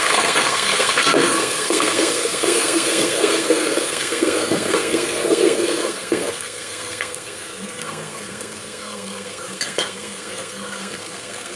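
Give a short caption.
Whole spices crackling and sizzling in hot oil in an aluminium pot.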